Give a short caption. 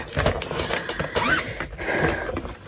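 Rustling and shuffling of papers and objects being rummaged through in a search for a printed cross-stitch chart, in irregular bursts.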